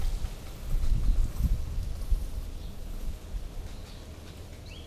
Soundscapes > Urban
Car passing – Dog barks
Tres autos pasando por calle de pueblo, perro ladra luego otro más pequeño unos pasos sobre hojas (Tascam D60d A+B) Estereo | Three cars pass along a village street, dog barks. Then a smaller one, a few steps on leaves (Tascam D60d A+B) Stereo.
bark, dog, car